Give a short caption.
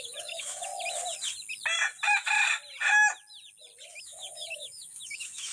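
Red junglefowl crowing.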